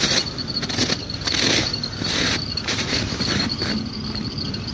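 Footsteps crunching on packed snow, a step about every half second to second, with a faint steady high-pitched whine underneath.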